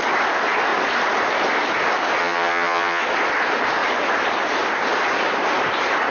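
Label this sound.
applause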